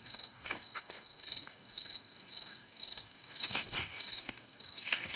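Crickets chirping, a high chirp repeating about three times a second.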